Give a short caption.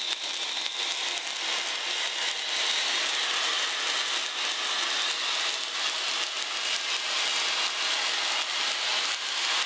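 MASA cold pyro spark fountain spraying sparks upward with a steady hiss and fine crackle.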